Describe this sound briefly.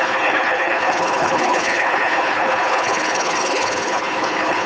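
Metal lathe turning a workpiece with a carbide-insert cutting tool: a steady machine hum under the continuous scraping hiss of the cut.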